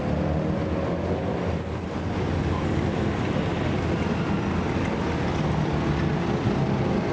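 Road traffic: the engines of cars and larger vehicles running close by, a dense, steady noise.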